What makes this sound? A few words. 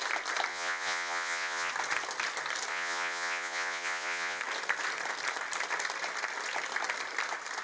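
audience applause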